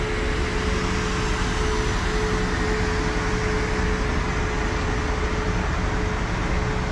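MCI D4000 coach bus's diesel engine running: a steady rumble with a constant mid-pitched hum on top.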